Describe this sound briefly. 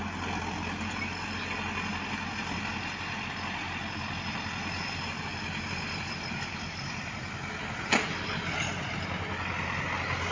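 Mahindra Arjun Ultra 555 DI tractor's diesel engine running steadily under load while it pulls a rotavator through dry soil.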